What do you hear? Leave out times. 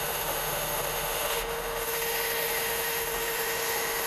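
Skid-steer loader running steadily while pulling a chained riding lawn mower, heard from inside its cab.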